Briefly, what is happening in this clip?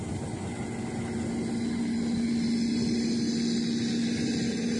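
Combine harvester running while picking up windrowed crop.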